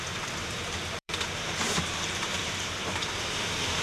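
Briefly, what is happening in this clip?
Heavy rain pouring down in a steady, even hiss.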